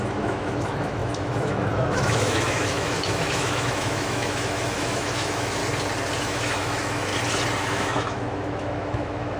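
Kitchen tap running into a stainless steel sink, turned on about one and a half seconds in and shut off near the end, a steady rush of water lasting about six seconds.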